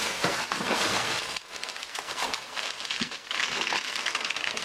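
Plastic bubble wrap crinkling and rustling as it is pulled off a cardboard box, a dense crackle of small clicks that eases briefly under two seconds in and then carries on.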